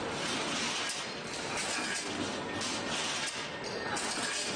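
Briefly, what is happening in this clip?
Double-hopper welded wire mesh machine running, spot-welding cross wires onto line wires: a dense, continuous clatter of metal clanks and clinks.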